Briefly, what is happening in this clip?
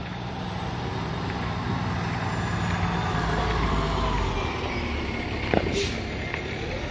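Vehicle engines running and passing on the street, with a steady low hum that rises and falls. Firework bangs go off among them, about ten sharp cracks scattered through.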